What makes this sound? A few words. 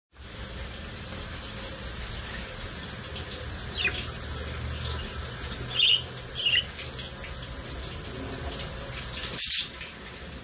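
budgerigar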